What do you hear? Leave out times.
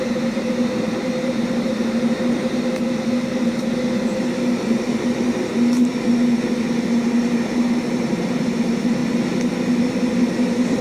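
Steady low mechanical hum with an unchanging pitch over a constant background noise.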